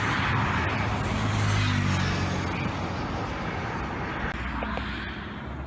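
Container freight train's wagons rolling away along the track, the wheel-on-rail noise fading as the end of the train passes. A low engine hum swells and falls about two seconds in.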